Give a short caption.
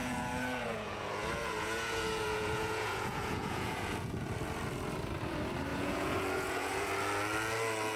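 Gasoline-engined radio-control aerobatic plane in flight. Its engine and propeller note rises and falls again and again with the throttle through the manoeuvres.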